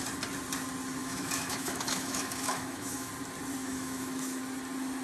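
Stainless steel stovetop percolator shifted by its handle on the top of a small portable heater, giving a few light metal clicks in the first few seconds, over a steady hum and hiss.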